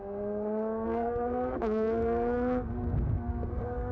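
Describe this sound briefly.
BMW S 1000 XR's inline-four engine through a Cobra slip-on exhaust with the dB killer removed, heard from the rider's position, accelerating through the gears. The note rises under throttle and falls back at each shift, several times.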